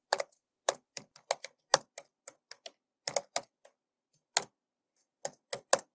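Computer keyboard being typed on: irregular keystroke clicks, a few a second, thinning out toward the end.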